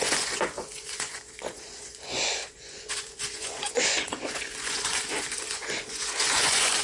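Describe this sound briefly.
Plastic wrap crinkling in irregular rustles as fingers pull pieces of fufu out of it.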